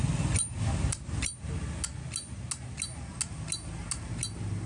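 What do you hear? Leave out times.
Zippo lighter lid flipped open and snapped shut over and over.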